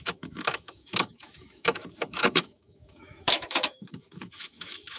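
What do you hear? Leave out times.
Metal wrench clicking and knocking against the plastic cabin air filter housing of a BMW X5 E53 as its fasteners are worked loose. Sharp, irregular clicks come first.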